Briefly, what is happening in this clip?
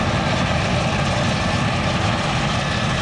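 Claas Jaguar 970 self-propelled forage harvester running under load while chopping maize for silage: a steady heavy drone of the engine and the cutterhead and blower, with no break.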